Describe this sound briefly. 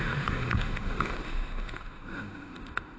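Quad (ATV) engine under way, its pitch rising and falling as it revs.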